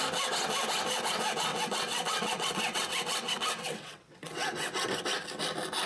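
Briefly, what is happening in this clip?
Fine fretsaw blade cutting thin boulle brass sheet by hand: a fast, even rasp of short saw strokes, broken by a few brief pauses.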